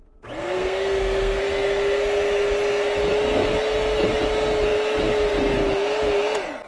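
Electric hand mixer running at a steady pitch, its beaters whipping melted melt-and-pour soap into a whipped soap base until it thickens. The motor spins up about half a second in and winds down near the end.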